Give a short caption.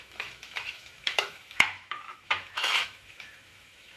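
Ginger, garlic, dried red chillies and whole spices frying gently in a little oil in an aluminium pot, with grated coconut being pushed in off a banana leaf.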